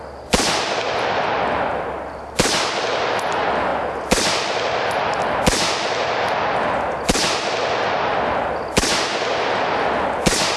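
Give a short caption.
Scattered small clicks and knocks from the AR carbine being handled.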